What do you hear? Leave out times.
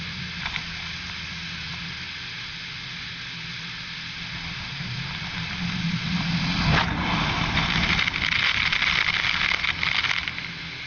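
Touchless car wash rinse cycle.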